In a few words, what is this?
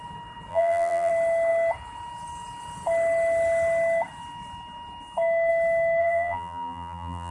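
level crossing siren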